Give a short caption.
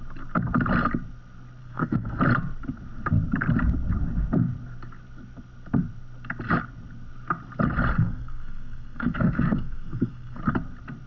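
Small sea waves lapping and slapping against a kayak's hull.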